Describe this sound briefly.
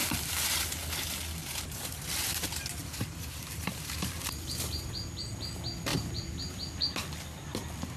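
Wood being chopped.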